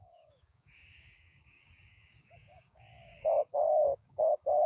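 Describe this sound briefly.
Spotted dove cooing.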